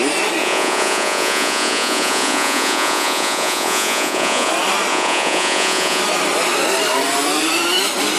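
Several 1:5-scale radio-controlled Formula 1 cars' small two-stroke petrol engines running together, their pitches rising and falling as they accelerate and brake through the corners.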